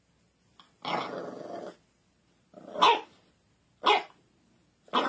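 Bulldog puppy giving a short growl, then three short barks about a second apart.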